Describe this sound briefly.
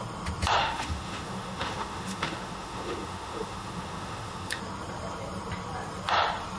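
Knife knocking on a plastic cutting board while slicing a cucumber: a handful of sharp, irregular knocks.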